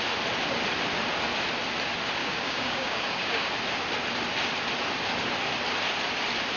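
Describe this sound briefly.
Steady rain falling, a continuous even hiss of droplets, the rustle of raindrops.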